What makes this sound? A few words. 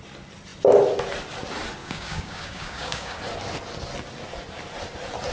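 whiteboard eraser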